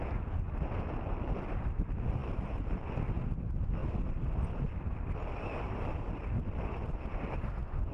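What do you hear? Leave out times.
Wind buffeting the microphone: a loud, steady rumbling noise that flutters throughout.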